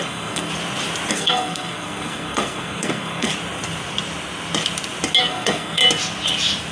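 A spoon stirring sliced almonds frying in a little vanaspati ghee in an aluminium pot. The spoon scrapes and clicks against the pot at irregular moments, some clicks ringing briefly, over a soft steady sizzle.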